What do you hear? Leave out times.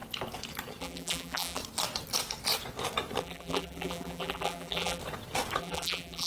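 Close-miked eating by hand: chewing and wet mouth sounds with many short sharp clicks as mouthfuls of rice with stir-fried green beans and corn are eaten.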